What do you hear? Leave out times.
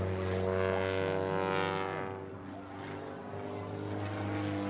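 Christen Eagle aerobatic biplane's 200 hp Lycoming AEIO-360 engine and propeller running under power during aerobatics.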